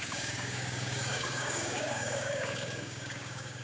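A small engine running steadily with a low, pulsing hum that grows louder over the first second or two and then fades again, as if passing by.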